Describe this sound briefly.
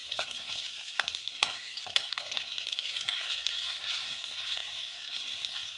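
Sliced garlic frying in hot oil for a tadka, sizzling and crackling as it is stirred with a metal spoon.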